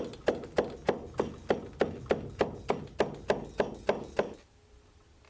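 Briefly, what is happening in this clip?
Hand tools at a vertical carpet loom: scattered clicks and taps while knots are tied and cut.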